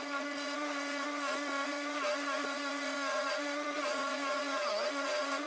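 Record Power bench grinder running with a steady hum, its pitch dipping briefly about three times as a cast metal bar is pressed against the wheel.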